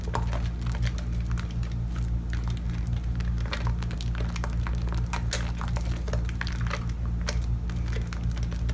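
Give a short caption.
Wet hands working a bar of Tone cocoa butter soap into thick foam: a continuous soft, wet crackle of lather made of many small pops and clicks, as the hands rub and squeeze the soap.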